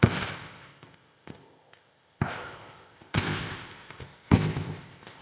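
A basketball dribbled on a hardwood gym floor: about seven bounces at uneven spacing, each ringing on in the big hall's echo.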